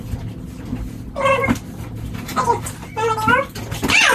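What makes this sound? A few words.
children laughing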